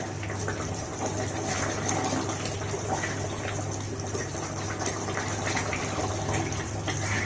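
Chicken curry gravy simmering in a karahi while a spatula stirs it, with scattered small scrapes and clicks against the pan over a steady low hum.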